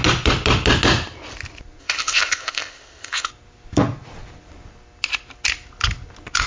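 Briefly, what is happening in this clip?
Steel parts of a Hurst Competition Plus shifter clicking and clinking against each other as the backing plate is worked into the shifter body by hand and with a punch.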